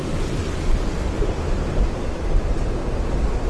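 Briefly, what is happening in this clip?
Strong wind buffeting the microphone in a dense, steady low rumble, over the hiss of surf breaking.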